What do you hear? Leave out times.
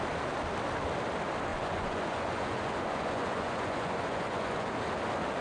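Shallow mountain stream rushing over boulders.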